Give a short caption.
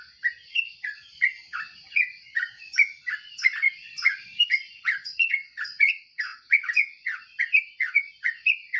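Yellow-vented bulbul (trucuk) singing.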